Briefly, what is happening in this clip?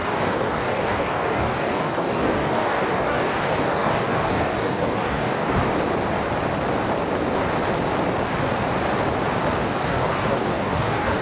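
Steady rush of wind from airflow buffeting the onboard camera's microphone on a Phoenix 1600 RC glider in flight. It is an even hiss without any motor whine.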